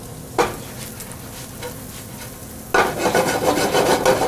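Metal cookware being handled at a commercial gas range: a single sharp knock about half a second in, then about a second and a half of scraping and clattering from about three seconds in, ending in a loud clank.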